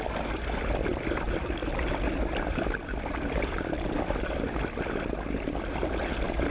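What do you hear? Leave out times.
Underwater water noise from a camera held just below the surface.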